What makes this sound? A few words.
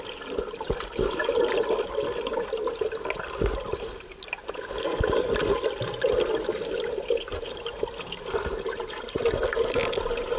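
water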